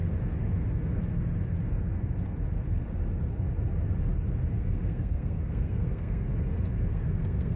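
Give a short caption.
Car driving on a sealed road, heard from inside the cabin: a steady low rumble of engine and tyre noise.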